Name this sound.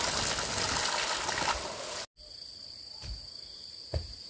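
insect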